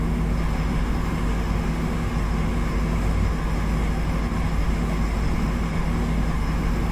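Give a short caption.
Steady low drone made of many constant tones, heaviest in the bass, its loudness pulsing unevenly.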